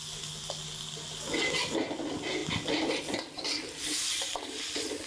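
Metal spatula scraping and clinking against a stainless steel wok while chicken and prawns in spice paste are stir-fried. The stirring picks up about one and a half seconds in, in irregular strokes.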